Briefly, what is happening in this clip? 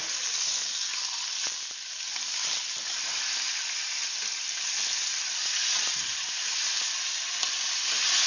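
Veal shanks sizzling steadily as they sear in hot oil in a stainless-steel sauté pan. A few sharp clicks of metal tongs against the pan as the pieces are turned and lifted out.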